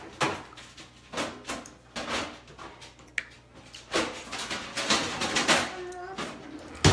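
A run of separate knocks and clatters from household things being handled in a kitchen, like cupboard doors and metal trays, about six or seven over several seconds, with a voice briefly late on.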